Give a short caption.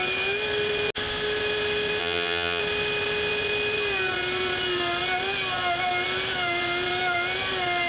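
Table-mounted router running at high speed with a steady whine as boards are fed past the bit to cut panel grooves. The pitch drops and wavers under load during each pass, four passes in all, and rises back to a steady pitch between them.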